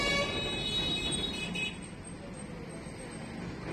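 A high-pitched vehicle horn sounds steadily for about two seconds, then stops, leaving a steady low background rumble.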